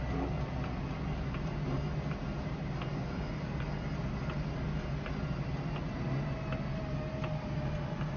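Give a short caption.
Kubota tractor's diesel engine running steadily with a front-mounted snowblower attached, with a faint whine that slides up and down in pitch.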